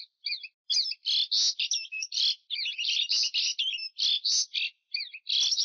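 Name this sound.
songbird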